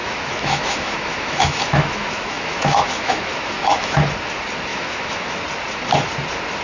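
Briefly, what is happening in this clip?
Small knife chopping fresh rosemary on a wooden cutting board.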